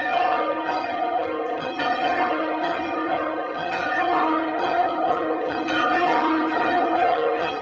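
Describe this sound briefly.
A ring of eight church bells, tenor 22 cwt in E-flat, being rung in full-circle change ringing and heard from the ringing chamber below.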